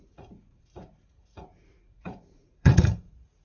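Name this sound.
fuel pump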